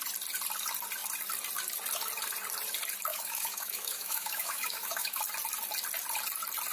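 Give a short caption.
Water in a small cement tabletop waterfall fountain, pumped by an aquarium pump, splashing and trickling steadily as it pours from the spout into a bowl and spills over into the lower basins.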